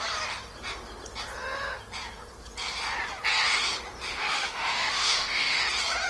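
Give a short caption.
Sulphur-crested cockatoos screeching.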